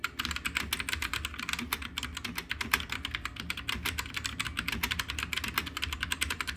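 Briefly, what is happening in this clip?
Fast continuous typing on a Drevo Calibur V2 60% mechanical keyboard fitted with brown switches. It is a quick, dense run of key strokes.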